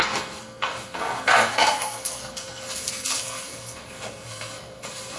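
Broom sweeping a floor in a series of short brushing strokes, the loudest about one and a half seconds in.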